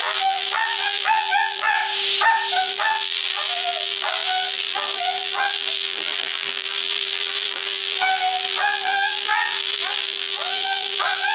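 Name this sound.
dog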